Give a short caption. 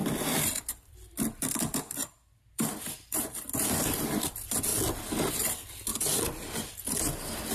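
Thick, fluffy freezer frost grown with a humidifier being scraped and dug out with a metal utensil.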